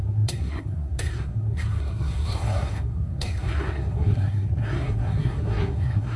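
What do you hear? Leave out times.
A metal spoon scraping and stirring thick tomato sauce in a metal pan, in many short strokes over a steady low rumble.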